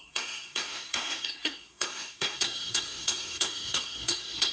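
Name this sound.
hammer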